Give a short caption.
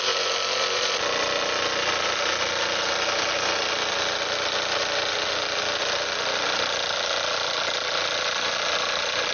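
Model two-cylinder steam engine running and driving a small dynamo: a continuous mechanical running sound with a steady pitch.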